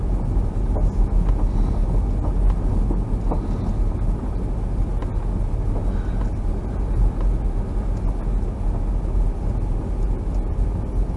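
Steady low rumble of a vehicle driving slowly over a gravel road, with its tyre and engine noise heard from inside the cabin. A few faint ticks sound over the rumble.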